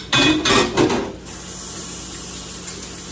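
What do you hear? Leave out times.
Floured beef chunks browning in hot oil.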